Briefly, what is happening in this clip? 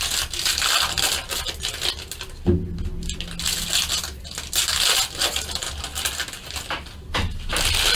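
Shiny foil wrapper of a Topps Tribute baseball card pack crinkling and tearing as it is worked open by hand, with two sharp knocks along the way.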